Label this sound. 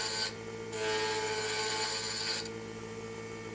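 wood lathe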